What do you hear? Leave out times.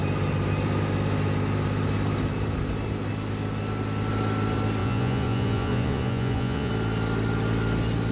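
Tractor's diesel engine running steadily under way on a road.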